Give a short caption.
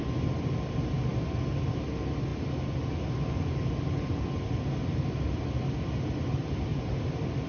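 Gas furnace running a heat cycle: a steady hum with a thin whine.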